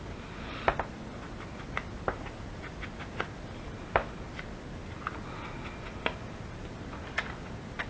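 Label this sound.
paper handling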